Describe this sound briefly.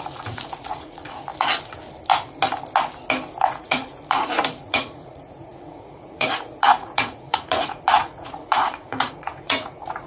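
Cashews and almonds frying in ghee in a pan. A steady sizzle fades away.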